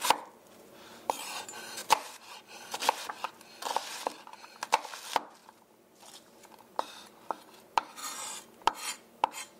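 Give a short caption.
Chef's knife dicing a yellow onion on a wooden cutting board.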